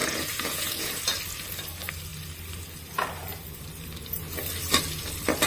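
Tempering of mustard seeds, chana and urad dal, spices, chillies and curry leaves sizzling in hot oil and ghee in a pressure cooker, stirred with a steel slotted ladle. The sizzle is a steady hiss, with a few short clicks and scrapes as the ladle touches the pot.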